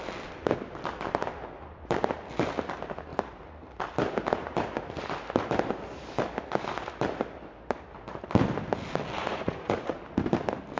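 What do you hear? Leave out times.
New Year's fireworks and firecrackers going off in a dense, continuous barrage of overlapping bangs and crackles.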